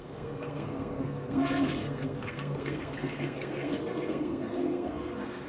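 A toilet flushing: a click at the start, then water rushing through the bowl, loudest about one and a half seconds in and running on steadily as it refills.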